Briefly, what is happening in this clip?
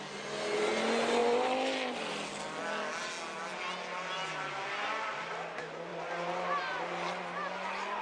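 Rally cars at speed on a gravel stage, one after another, engines revving high and dropping through gear changes.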